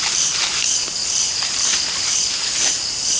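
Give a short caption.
Crickets trilling steadily in a regular pulsing rhythm.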